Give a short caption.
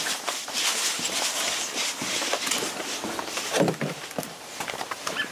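Large dog barking.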